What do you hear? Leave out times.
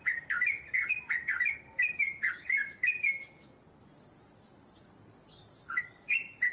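Caged yellow-vented bulbul (trucuk) singing.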